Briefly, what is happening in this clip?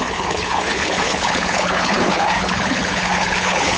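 Water from a tubewell gushing steadily out of its outlet pipe and splashing into a concrete tank full of water.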